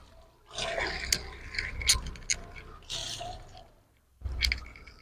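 Water from a garden tap splashing over a handful of leaves being rinsed by hand, in uneven rushes with short pauses and a few sharp clicks.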